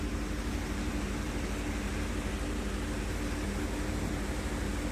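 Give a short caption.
Sand washing plant running: a steady machine hum with several constant low tones, over a continuous rush of muddy water spilling over the tank's overflow weir.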